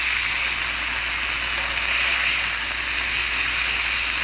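Grouper fillets sizzling steadily in ghee and butter in a cast iron pan on medium heat.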